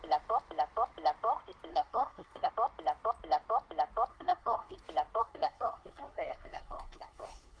Schiltigheim, France - the schoolyard entrance
Recorded by the children of Mermoz School in Strasbourg, the door is open and a voice keep on saying : the door is open ... kind of a glitch situation.